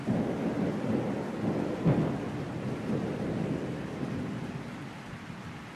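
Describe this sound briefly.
Thunderstorm: steady rain with rolling thunder.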